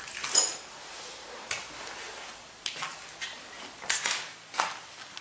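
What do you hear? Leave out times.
Footsteps crunching and clinking over broken glass and rubble on a tiled floor, in a small room.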